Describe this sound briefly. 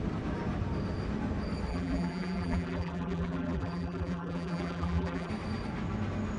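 Train cars rolling on the rails, heard from an open passenger car.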